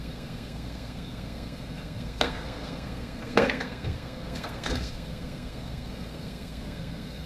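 A handful of short, sharp knocks and clatters of kitchen things being handled and set down on a stone countertop, the loudest about three and a half seconds in. A steady low hum runs underneath.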